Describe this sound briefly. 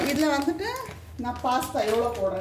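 Mostly a woman's voice talking. In the gaps come short crackles and clicks as a plastic pasta packet is snipped open with scissors.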